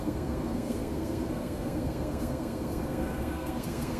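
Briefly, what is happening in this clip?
Boeing 737-800 taxiing, heard inside the cabin: its CFM56-7B engines at idle give a steady low rumble with a faint steady hum on top.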